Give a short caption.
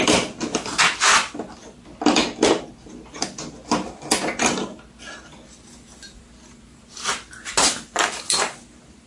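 Small hand tools and fingers clicking, scraping and rattling against a toaster oven's door micro switch, its wire terminals and the sheet-metal case while the switch is being taken apart. The clicks come in irregular clusters.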